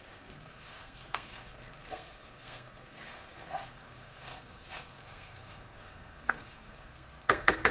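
Bulgur and toasted vermicelli being stirred in hot olive oil in a pot: a faint sizzle with occasional soft scrapes of the spoon, then a quick cluster of sharp clinks of the spoon against the pot near the end.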